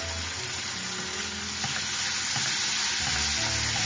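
Chopped onion, garlic, capsicum and tomato with sauces sizzling in a nonstick frying pan while being stirred with a silicone spatula; the sizzle grows louder about two seconds in.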